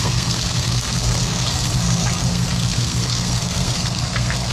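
Breaded fish frying in oil in a skillet on a portable burner: a steady sizzle with a low hum underneath.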